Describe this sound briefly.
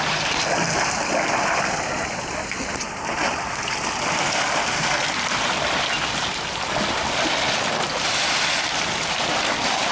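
Water splashing and sloshing as a herd of African elephants drinks at the edge of a waterhole.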